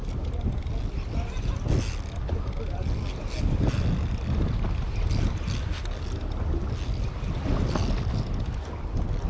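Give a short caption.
Wind buffeting an action camera's microphone on a fishing boat at sea, with scattered soft handling knocks.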